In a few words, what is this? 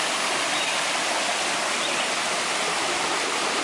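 stream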